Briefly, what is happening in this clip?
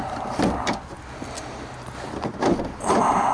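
Plastic lower dash panel of a Freightliner FLD truck being worked into place by hand: a few sharp knocks and stretches of plastic scraping and rubbing against the dash.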